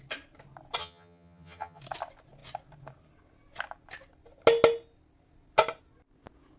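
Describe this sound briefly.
Cabbage being shredded with a handheld plastic multi-blade vegetable cutter.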